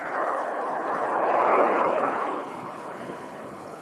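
A car passing close by the rider, its noise swelling to a peak about two seconds in and then fading.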